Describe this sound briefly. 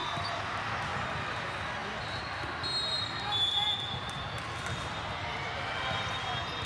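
Busy volleyball tournament hall: many overlapping voices, with volleyballs thudding on hands and the court floor, echoing in a large hall.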